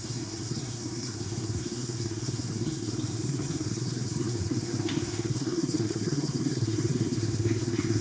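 An unseen engine running with a low, rapid pulse. It grows steadily louder, then drops away shortly before the end.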